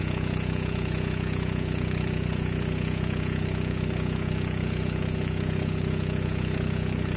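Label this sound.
engine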